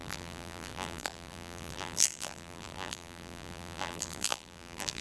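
A hard plastic parts sprue handled in the fingers: irregular light clicks and rattles of plastic, about a dozen scattered through.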